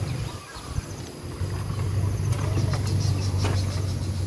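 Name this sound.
ambience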